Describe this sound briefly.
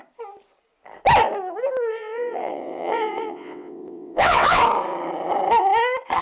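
Two Jack Russell terriers squabbling over a treat.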